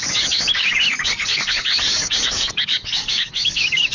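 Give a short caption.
Many sooty-headed bulbuls calling and chattering over one another in a dense, continuous chorus of quick chirps and squawks.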